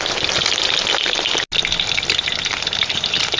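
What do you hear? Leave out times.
Battered pork ribs deep-frying in a wok of hot oil: a dense, steady crackle and sizzle.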